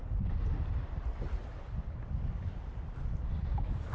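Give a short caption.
Wind buffeting the microphone on a kayak at sea.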